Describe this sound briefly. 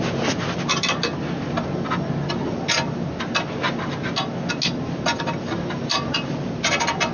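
Irregular small metallic clicks and taps as a steel angle-iron extension is fitted onto a clutch motor's lever and fastened with small 1/4-inch bolts and nuts turned by hand.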